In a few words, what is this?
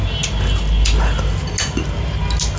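fork on plate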